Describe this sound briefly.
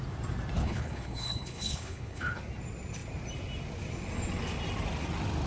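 City bus passing close and pulling away.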